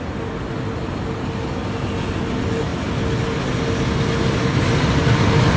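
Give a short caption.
DB class 110 electric locomotive hauling a passenger train approaching along the platform and passing close by.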